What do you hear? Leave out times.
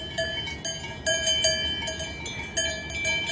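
Several cowbells on grazing cows clanking irregularly and overlapping, the strikes ringing on, over a low steady outdoor background noise.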